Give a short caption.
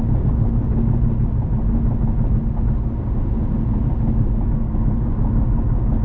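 Steady low rumble of a car being driven, with road and engine noise heard continuously.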